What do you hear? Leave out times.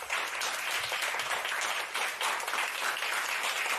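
Theatre audience applauding.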